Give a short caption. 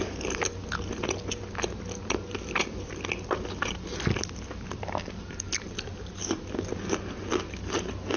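Close-up biting and chewing of pide, a Turkish flatbread with a minced-meat topping: an irregular run of small crisp crunches and wet mouth clicks.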